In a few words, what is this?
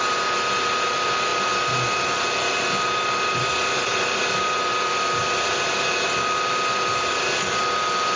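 milling machine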